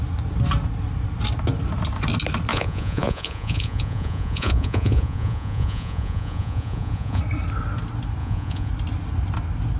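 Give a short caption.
Adjustable wrench working the metal fittings of the faucet's water supply lines under a kitchen sink: irregular metal clicks and knocks as the connections are loosened, over a steady low hum.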